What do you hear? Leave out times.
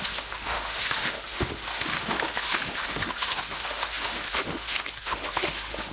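Hooves of horses wading through shallow muddy water, making continuous irregular splashing and sloshing.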